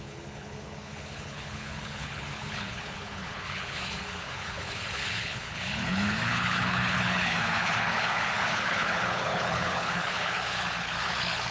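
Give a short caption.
Off-road 4x4 engines running under load on a rough grass course.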